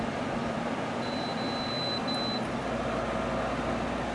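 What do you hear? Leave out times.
Koldfront 12,000 BTU through-the-wall air conditioner running, its fan blowing air steadily.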